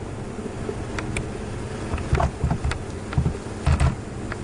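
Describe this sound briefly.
Computer keyboard keys pressed in short, scattered bursts, a few keystrokes at a time with pauses between.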